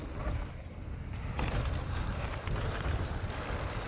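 Wind rushing over an action camera's microphone, with a downhill mountain bike's tyres rolling and rattling over a hard-packed dirt trail at speed. The rush grows a little louder about one and a half seconds in.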